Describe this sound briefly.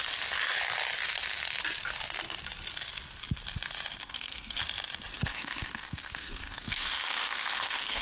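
Crunchy rustling and scraping as a steel bowl scoops and presses a moist, crumbly rice mixture into a pot lined with banana leaves, the leaves crinkling, with a few sharp clicks of metal.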